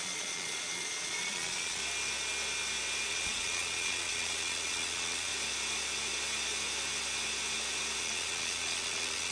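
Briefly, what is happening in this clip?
Electric mixer whipping cream.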